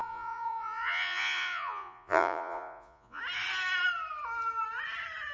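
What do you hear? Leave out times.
Domestic cat yowling: three long, drawn-out wailing calls that bend up and down in pitch, with a short harsh rasping sound between the first two.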